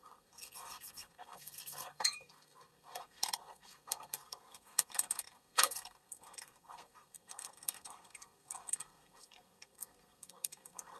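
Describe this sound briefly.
Metal parts of a sharpening jig being handled and fitted by hand: steel plates, brackets, threaded rods and nuts clinking, scraping and clicking against each other in short, irregular bursts, with a few heavier knocks later on.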